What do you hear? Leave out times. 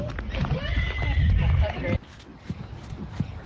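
A horse whinnying.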